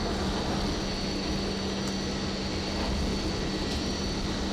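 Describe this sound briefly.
An R44 subway car running at speed, heard from inside the car: a loud, steady rumble of the moving train with a constant low hum and a thin high whine.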